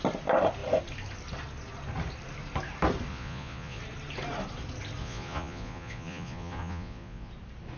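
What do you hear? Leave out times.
Water spurting from a small PVC outlet pipe at the base of an improvised no-electricity drum pump and splashing onto concrete, a steady hiss.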